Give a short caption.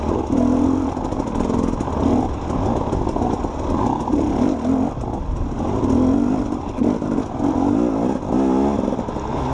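Dirt bike engine ridden slowly along a rough woodland trail.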